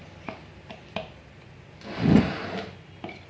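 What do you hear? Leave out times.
A screwdriver turning the screws on the rim of a ceiling fan's cast metal motor body: scattered small metal clicks and scrapes.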